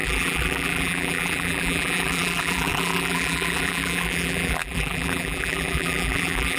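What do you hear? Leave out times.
Racing lawn mower's Briggs & Stratton Vanguard engine running hard under load, its pitch rising and falling as the throttle changes.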